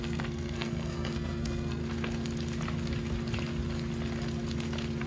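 An engine running at a steady speed, with many sharp crackles and pops over it throughout.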